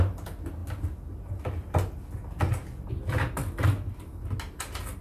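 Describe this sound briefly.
Irregular clicks and knocks of hands working a rubber door seal onto the drum opening of a front-loading washing machine.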